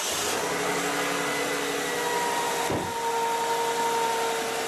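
Toyota Highlander's 3.5-litre V6 running at idle just after being started, a steady engine noise with a faint steady whine in it. A short knock sounds about three seconds in.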